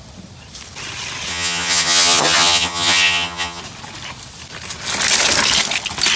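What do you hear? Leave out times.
Mountain bikes riding past on a dirt trail strewn with dry leaves.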